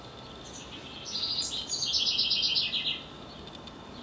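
House wren singing: one fast run of rapidly repeated high notes, about two seconds long, starting a little past a second in.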